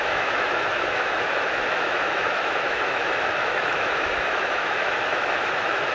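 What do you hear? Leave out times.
Steady, even rush of running water from a stream.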